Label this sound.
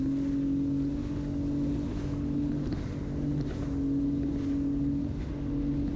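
jet ski engine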